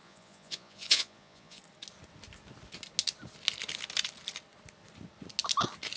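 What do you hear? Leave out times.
Hard plastic clicks, taps and light rattles of small Hexbug BattleBots toy robots being handled, fitted together and set down on a plastic arena floor.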